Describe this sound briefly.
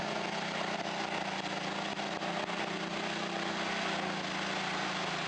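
Small modified pulling tractors running flat out while dragging a weight sled, their engines loud over a hiss of tyre and track noise.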